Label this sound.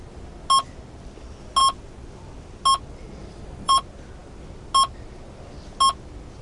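patient monitor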